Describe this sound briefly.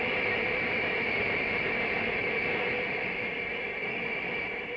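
A loud steady rushing noise with a hum running through it, heard as the submarine K XVIII dives.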